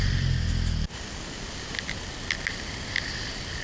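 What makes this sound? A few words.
dirt bike engine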